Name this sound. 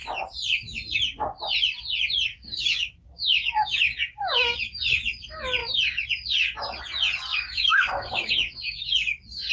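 animal calls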